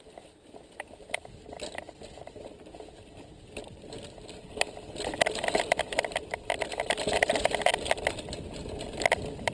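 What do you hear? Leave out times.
Mountain bike riding a dirt forest trail: tyres rolling over dirt and roots, the bike rattling and clattering, with many sharp clicks and knocks.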